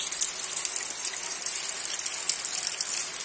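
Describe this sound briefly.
Steady rain falling, in three stretches split by two short silent cuts.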